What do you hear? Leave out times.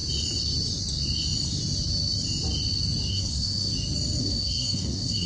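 Chorus of night insects.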